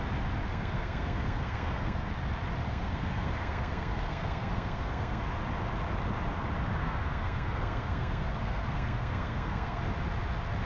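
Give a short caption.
Steady rush of wind on a motorcycle dashcam's microphone at road speed, with road and traffic noise underneath.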